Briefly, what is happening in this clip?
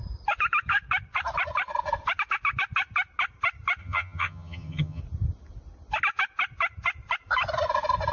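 Wild turkey toms gobbling, one rapid rattling gobble after another, some running together.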